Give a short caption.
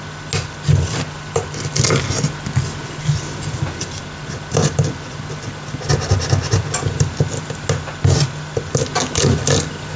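Flat metal scraper blade scratching old silicone-like display adhesive off a Huawei Mate 8's metal frame in short, irregular strokes and clicks; the residue is coming off stubbornly. A faint steady low hum runs underneath.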